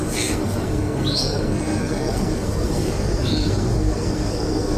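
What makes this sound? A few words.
songbird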